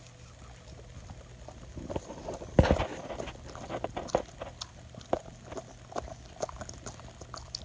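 A dog chewing and licking after eating catnip off the carpet: scattered small wet mouth clicks, with one louder rustling thump about a third of the way in.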